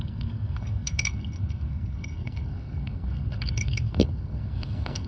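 Light clicks and taps of the canister oil filter housing and its new O-ring being handled, with a sharp pair of clicks about half a second in and a few scattered ones later.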